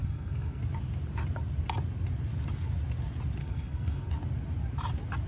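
Wooden chopsticks tapping and scraping against a metal mess tin as soaked rice, canned fish and mentsuyu are stirred together, a few irregular clicks over a steady low rumble.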